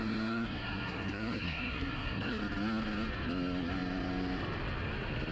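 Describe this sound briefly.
Several motocross bikes running on the track at once, their engines revving up and dropping back again and again as they accelerate and shift.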